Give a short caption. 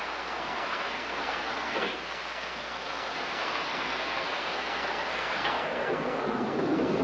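Steady hiss of heavy rain.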